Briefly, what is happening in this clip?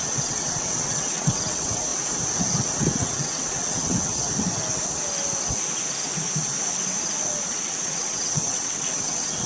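Steady high-pitched drone of an insect chorus, crickets or cicadas, with scattered soft low thumps and a few faint distant bird chirps.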